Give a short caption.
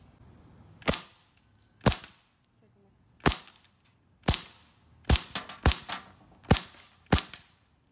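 BB gun shots and ceramic dishes cracking and shattering, about a dozen sharp cracks spread through.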